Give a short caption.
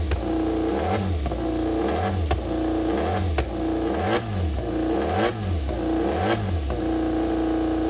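KTM RC16 MotoGP bike's V4 race engine warming up on a paddock stand.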